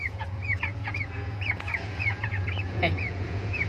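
Young white broiler chickens peeping, short falling chirps about three a second, over a steady low hum.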